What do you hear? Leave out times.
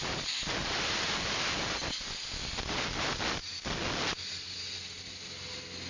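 Handheld angle grinder grinding a white stone statue: a steady harsh hiss of disc on stone, broken by several brief dips.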